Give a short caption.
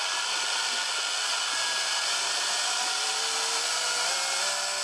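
M-Jet 35 3D-printed jet drive pump starting up on a thrust test stand: a loud rush of water jet spray, with the pump's electric motor whine climbing in steps as the speed is raised.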